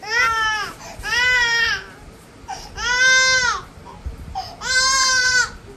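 A baby crying: four cries in a row, each rising and then falling in pitch, with short breaths between them.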